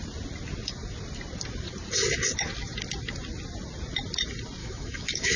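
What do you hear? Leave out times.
A person slurping and chewing noodles, in short irregular bursts with quiet stretches between, and a few sharp clicks.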